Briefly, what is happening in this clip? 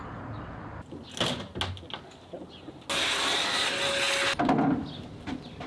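An old timber window sash being worked loose and lifted out of its frame.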